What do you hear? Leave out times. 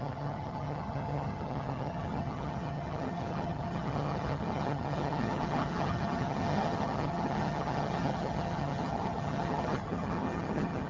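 Electric-locomotive-hauled passenger train running along the platform: a steady hum with faint whining tones as the locomotive comes in.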